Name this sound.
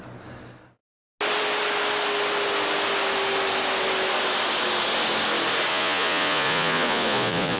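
engine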